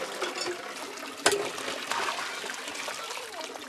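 Water poured from a pot splashing and trickling down over a bather, with one sharp knock about one and a half seconds in.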